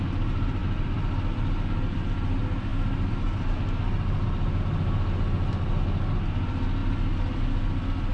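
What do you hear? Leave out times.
John Deere 6530 tractor's six-cylinder diesel engine running steadily, heard from inside the cab.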